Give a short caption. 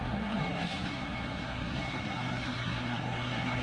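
Doosan mini excavator's diesel engine running steadily as it digs and loads soil, with a few sharp knocks from the work.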